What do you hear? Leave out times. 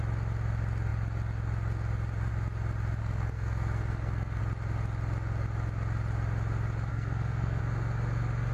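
Triumph Bonneville T120 parallel-twin engine running steadily under way.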